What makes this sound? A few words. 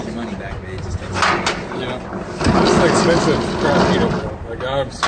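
roll-up door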